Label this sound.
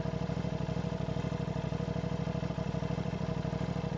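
motorcycle engine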